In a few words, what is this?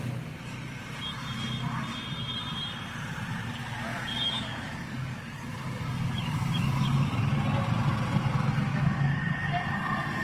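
traffic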